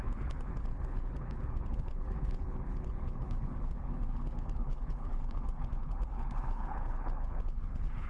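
Road and engine noise of a moving car heard through a dashboard camera's microphone inside the cabin: a steady low rumble with scattered faint ticks, starting suddenly a moment in.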